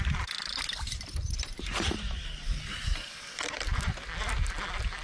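Baitcasting rod and reel being handled and reeled in: a few sharp clicks and knocks, the sharpest about three and a half seconds in.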